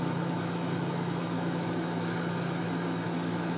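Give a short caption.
Steady low hum with an even hiss, like a small fan running; no separate knocks or clicks.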